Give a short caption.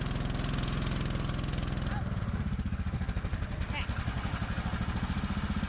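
Argo amphibious ATV engine running steadily under load as the vehicle works slowly along a rough trail.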